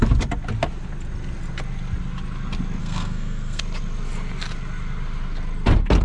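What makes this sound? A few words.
car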